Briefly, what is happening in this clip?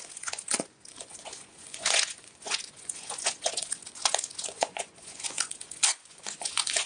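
Plastic bubble wrap crinkling and crackling as hands handle and unwrap it.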